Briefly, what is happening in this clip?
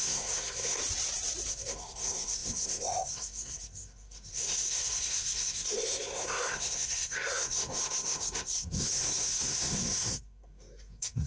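Hand scrubbing a soapy stainless steel sink drainboard.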